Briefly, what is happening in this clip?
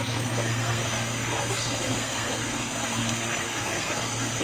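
Tropical forest ambience: insects buzzing with a steady high-pitched drone over a low, even background rumble.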